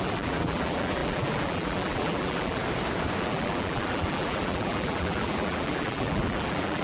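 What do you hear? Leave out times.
Distant aerial fireworks going off.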